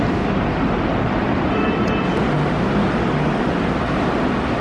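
Steady, even rushing background noise, with a faint short tone about two seconds in.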